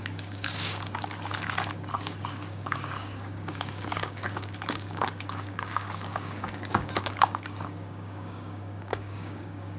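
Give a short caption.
A hand squishing and stirring flour into a wet yeast, oil, milk and egg batter in a bowl.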